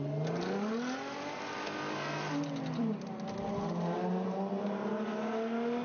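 Car engine accelerating hard, heard from inside the cabin. Its pitch climbs, drops at a gearshift just after the start, climbs again for a couple of seconds, then holds steadier.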